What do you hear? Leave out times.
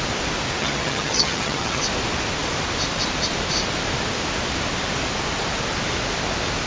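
Steady, even rushing noise from the GoPro's poor audio recording, with nothing else clear through it. A few faint, short high chirps are scattered through it.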